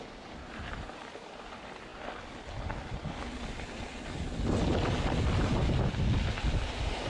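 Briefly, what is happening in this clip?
YT Capra full-suspension mountain bike riding down a dirt trail: wind buffeting the microphone and tyres rolling over dirt and rocks, with scattered clicks and rattles from the bike.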